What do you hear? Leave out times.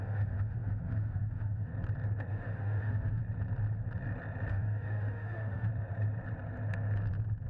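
Wind and road noise on a bicycle-mounted camera as the bike sets off, with a steady low rumble.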